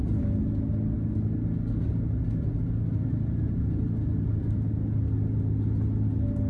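Scania K94UB city bus's rear-mounted nine-litre five-cylinder diesel engine, heard from inside the passenger cabin while the bus drives along. It is a steady low drone, and a faint higher whine joins it near the end.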